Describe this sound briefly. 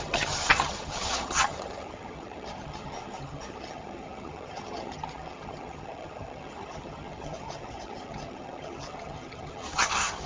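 A pen scratching on paper while writing in a notebook, over a steady faint room hiss. A few louder brief scratchy paper sounds come now and then.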